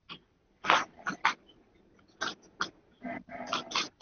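A person breathing hard with effort: short, sharp, noisy breaths and puffs, about eight of them, coming closer together near the end.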